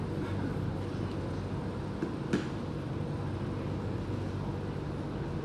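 Steady low hum of an Alstom Metropolis C751C metro train standing at the platform with its doors open, with one short click about two seconds in.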